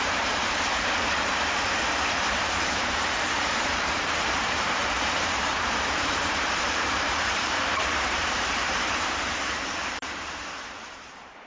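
Freight train of open wagons rolling past, a steady noise of wheels and wagons on the rails. It fades away as the last wagon passes near the end.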